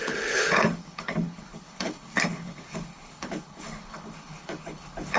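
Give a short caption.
Steel pliers clicking and knocking against metal while a stainless steel touch hole liner is turned tight into a flintlock barrel: a string of short, irregular clicks.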